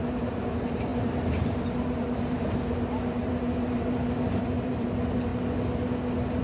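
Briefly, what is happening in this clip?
Interior running noise of a Scania N230UB OmniCity single-deck bus on the move: its five-cylinder diesel engine and road noise at a steady pace, with a steady low hum throughout.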